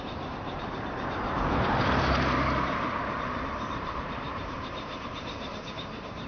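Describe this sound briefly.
Steam wagon working up a hill road towards the microphone.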